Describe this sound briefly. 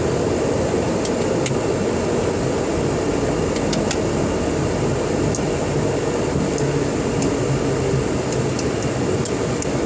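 Steady cabin rumble of a Dash 8-200 twin turboprop rolling down the runway after landing: engine and propeller noise mixed with the rumble of the wheels on the runway surface.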